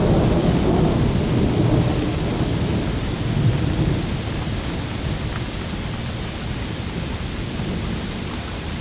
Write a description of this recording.
Thunderstorm in the harbour of Antwerp, Belgium. Zoom H2.